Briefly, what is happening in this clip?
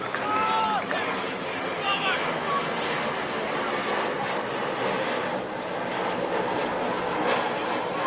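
Shouting voices at an outdoor youth soccer match.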